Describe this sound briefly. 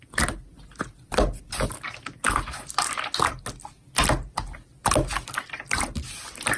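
Clear jiggly slime squeezed and kneaded by hand, giving a quick, irregular run of wet clicks and pops.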